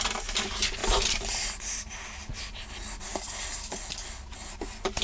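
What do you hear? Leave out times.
Hands changing the sheet of paper on a pen-plotter bed: scattered clicks, taps and scrapes of paper, tape and small tools being handled.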